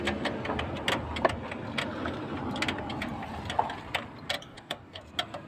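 Irregular sharp clicks and knocks of hand work on a car dashboard's metal frame and plastic parts, over a steady low hum.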